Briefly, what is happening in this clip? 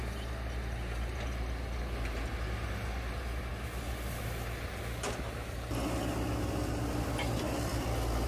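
Diesel engines of a crawler bulldozer and dump trucks running steadily under work.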